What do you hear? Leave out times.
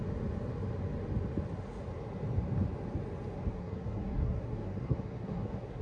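Steady road noise from the Honda Civic e:HEV on the move, tyre and wind rumble with no engine note standing out.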